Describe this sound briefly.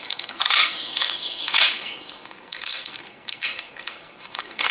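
Sharp plastic clicks from a hand-built Lego Glock 43 model pistol being handled, its rubber-band-sprung brick slide worked back and forth. A few scattered clicks come first.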